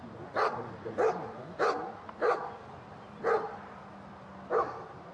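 A Briard barking at a decoy approaching the basket it is guarding. About seven short, sharp barks, spaced half a second to a second apart and slowing after the first few.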